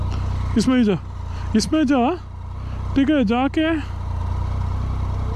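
Motorcycle engine idling steadily with a low, even tone, under a few short bursts of talk.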